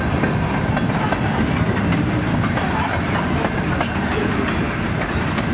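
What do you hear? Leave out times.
Freight cars of a long train rolling past close by: a steady, loud rumble of wheels on rail, with irregular clicks and clatter as the wheels pass over the rail joints.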